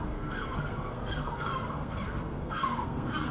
Tallinn, Hobujaama - concert and birds
tallinn, hobujaama, excited birds circle over an old building where norwegian composer maja ratkje is giving a high volume concert
Tallinn, Estonia